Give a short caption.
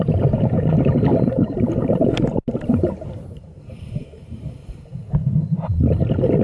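Scuba diver breathing through a regulator underwater.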